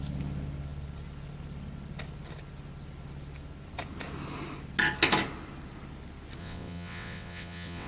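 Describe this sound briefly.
Light clicks and knocks of a hand pick and the metal brake caliper being handled as a dust seal is worked into the piston bore, over a low steady hum.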